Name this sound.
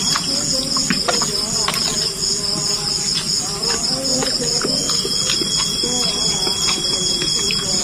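insects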